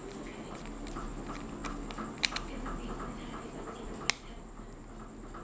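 Small precision screwdriver driving tiny screws into the metal frame of an iPod Classic: light ticks and handling noise, with two sharp metallic clicks about two and four seconds in.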